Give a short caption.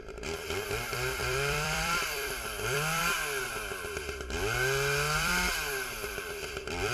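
Echo two-stroke chainsaw cutting tree branches.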